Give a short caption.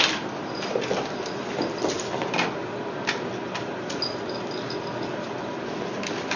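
Ragdoll kittens playing: scattered clicks, knocks and scrabbling of paws and claws on tile and a cardboard scratcher, with toys clattering.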